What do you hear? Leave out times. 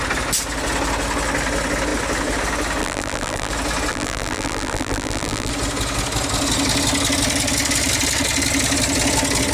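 The diesel engine of a 1985 Štore Fiat 504 tractor idling steadily, with an even run of firing pulses.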